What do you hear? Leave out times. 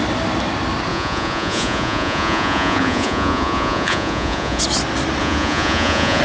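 Street traffic noise with a motor vehicle's engine hum, broken by a few sharp clicks and taps.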